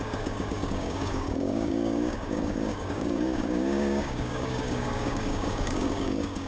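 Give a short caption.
KTM 300XC single-cylinder two-stroke dirt bike engine under hard riding, revving up and down in repeated surges as the throttle is rolled on and off.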